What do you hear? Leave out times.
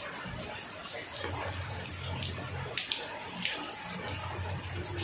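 Knife cutting up a grilled whole chicken: scattered short clicks and wet, squelching sounds, over a low steady hum.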